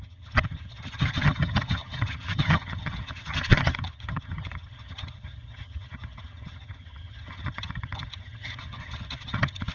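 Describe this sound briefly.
Mountain bike ridden fast down a dirt trail: tyres rolling and crunching over the ground, with frequent irregular clatters and knocks as the bike hits bumps, louder in several rough stretches.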